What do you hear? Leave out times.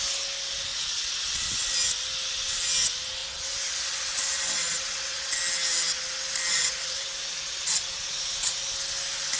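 Electric angle grinder running at full speed.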